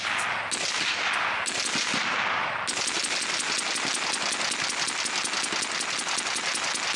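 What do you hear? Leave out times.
Gunfire.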